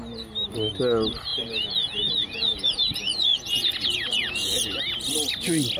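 Caged towa-towa seed finches singing: fast, repeated whistled phrases of sweeping notes that start about half a second in and grow denser and louder toward the end.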